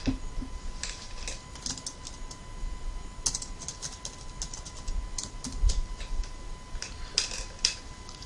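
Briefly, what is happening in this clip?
Typing on a computer keyboard: short, irregular runs of key clicks as a login password is entered.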